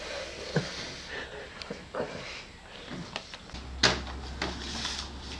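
Scattered small clicks and knocks in a small room, with one sharp knock about four seconds in, the loudest sound.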